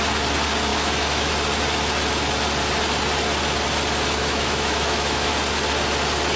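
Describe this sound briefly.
Cessna 172's piston engine and propeller droning steadily in flight, heard from inside the cabin.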